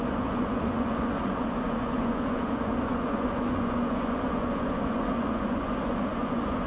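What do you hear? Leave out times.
Rubber-tyred subway train running steadily through a tunnel, heard from inside the car: an even rolling rumble with a steady hum over it.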